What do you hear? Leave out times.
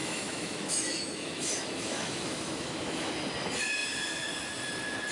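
Freight train of autorack cars rolling past close by: a loud, steady rumble of steel wheels on rail, with high-pitched wheel squeals coming and going throughout.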